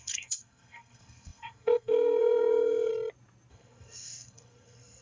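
Telephone ringback tone over the phone's speaker while a call is being transferred: a few clicks first, then a short beep and one steady ring a little over a second long starting about one and a half seconds in.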